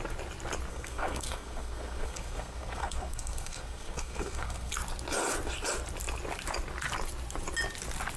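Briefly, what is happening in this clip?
A person eating spicy noodles: slurping and chewing.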